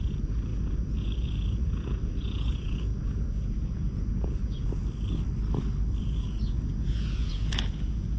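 Tabby cat purring steadily close to the microphone, with a soft rustle of fur repeating about every half second as a hand pats the base of its tail.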